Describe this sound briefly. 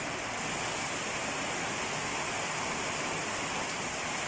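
Heavy rain falling steadily, a constant even hiss with no breaks.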